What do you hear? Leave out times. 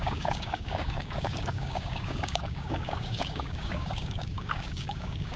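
Shallow pond water splashing and sloshing as someone wades through it, an irregular run of small splashes over a steady low rumble.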